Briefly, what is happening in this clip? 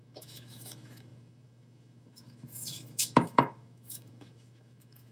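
Hand weaving yarn through the warp strings of a small loom: the yarn drawn through with a soft rustle.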